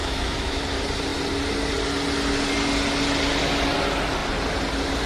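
Police patrol SUVs driving slowly past in a convoy: a steady wash of engine and tyre noise with a steady hum over it.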